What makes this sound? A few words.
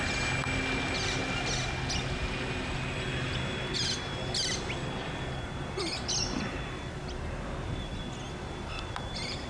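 RC boat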